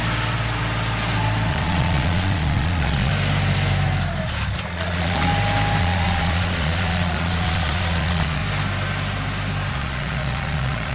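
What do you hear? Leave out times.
Kioti NX-series compact tractor's diesel engine running under load while spreading gravel with a box scraper.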